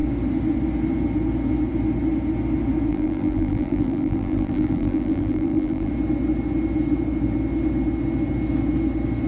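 Steady cabin roar of a Boeing 767-300ER airliner in flight after takeoff, heard from inside the cabin: engine noise and airflow over the fuselage, heavy in the low end, with a faint steady high whine.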